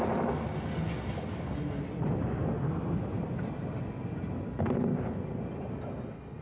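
Railway wagons rolling and rattling along the track in a steady rumble. Two short louder bursts come through, one just after the start and one about four and a half seconds in.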